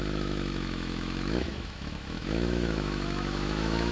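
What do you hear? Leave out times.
Suzuki GSX1300R Hayabusa's inline-four through a Tech Surf carbon muffler, accelerating through the gears: the engine note climbs and drops at each upshift, holds steady while cruising.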